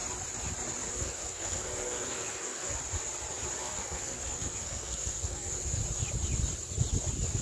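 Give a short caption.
Steady high-pitched chorus of insects buzzing, with a fluctuating low rumble of wind on the microphone beneath it.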